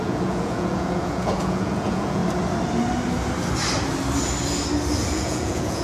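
Inside an MTR M-Train (Metro-Cammell electric multiple unit) pulling out of a station into the tunnel: steady running noise, with a motor whine that rises slowly in pitch as the train gathers speed. A short hiss comes about three and a half seconds in.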